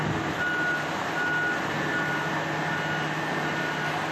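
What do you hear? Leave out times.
Manitowoc crawler crane travelling forward under load.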